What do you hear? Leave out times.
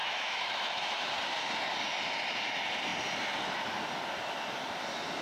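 Boeing 737-700's CFM56-7B turbofan engines running at taxi power with a steady high whine over a jet rush as the airliner taxis.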